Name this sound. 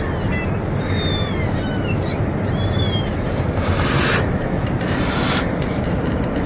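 cat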